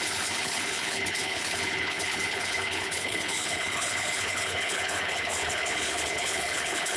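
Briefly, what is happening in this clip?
Small drum concrete mixer running steadily while mixing mortar of sand, water and cement; its motor and turning drum give an even mechanical running sound with a few constant tones.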